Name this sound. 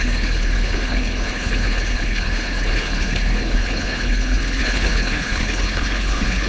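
outboard motor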